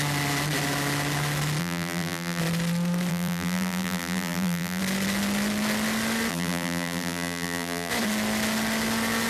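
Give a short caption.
The Gibson V8 of an LMP2 race prototype, heard onboard, runs at moderate, fairly low revs. Its note rises gently and steps down several times at gear changes, over a steady high-pitched whine.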